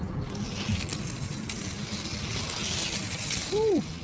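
Toy engines being handled and run: a steady rustling, rattling noise with scattered light clicks, and one short rising-then-falling squeak near the end.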